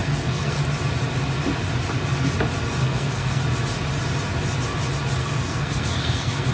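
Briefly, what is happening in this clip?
Hands rubbing coarse salt into a slab of raw pork belly on a plate: a soft, continuous scratchy rubbing, over a steady low hum.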